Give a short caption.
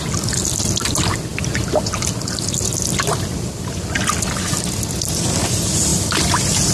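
Canoe paddling on calm water.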